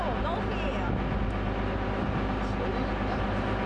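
A motorboat's engine running steadily with a low hum under a continuous rush of wind and water noise as the boat moves.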